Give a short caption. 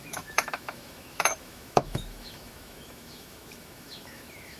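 Light clicks and clinks as small hard plastic parts of a vintage Talking Barbie doll body are handled and fitted together.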